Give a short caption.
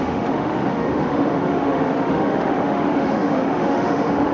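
Milan Metro Line 2 ET245 train running at an underground platform, a steady rumble of wheels and motors throughout.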